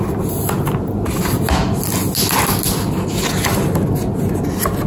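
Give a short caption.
Paper pages of a hardcover school diary turned and flipped by hand: short, scattered rustles and soft slaps of pages, over a steady low room hum.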